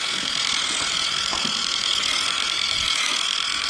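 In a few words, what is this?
electric clippers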